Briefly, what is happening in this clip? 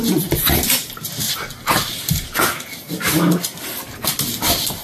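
Two dogs, a golden retriever and a small short-haired dog, play-wrestling: short low growls and barks come again and again throughout, mixed with scuffling and sharp clicks.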